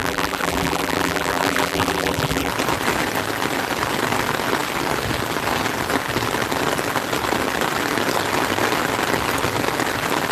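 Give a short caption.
Heavy rain falling steadily, drumming on an umbrella overhead and hitting the lake surface.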